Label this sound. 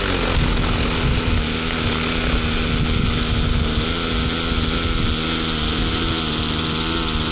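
RC helicopter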